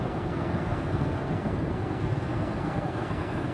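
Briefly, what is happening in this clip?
Golf cart on the move: a steady rumble of tyres and running gear.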